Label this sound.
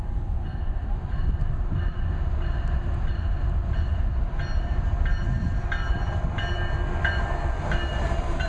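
freight train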